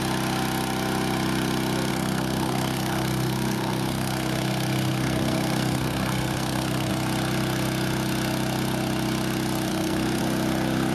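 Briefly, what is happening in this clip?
Petrol-engine inflator fan running steadily, blowing cold air into a hot-air balloon envelope during cold inflation; a steady engine hum with no change in speed.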